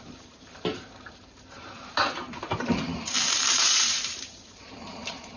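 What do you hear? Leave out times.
Basting turkey in a hot enamelware roaster in the oven.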